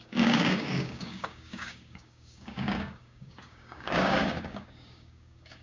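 A plastic crayon case and a sheet of paper being handled and moved on a table: three short bursts of rubbing and scraping.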